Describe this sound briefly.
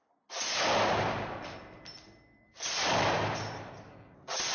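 A tripod-mounted heavy machine gun is fired in a room.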